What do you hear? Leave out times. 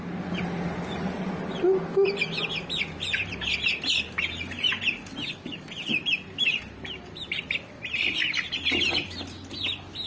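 Young Rhode Island Red chickens peeping and clucking, many short high calls in quick runs. A few sharp knocks come in between.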